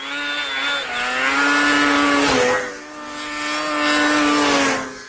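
Two racing snowmachines speed close past one after the other at high revs. Each engine grows louder as it nears and drops in pitch as it goes by.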